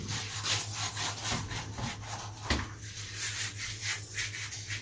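Repeated rubbing or scraping strokes, several a second, over a low steady hum.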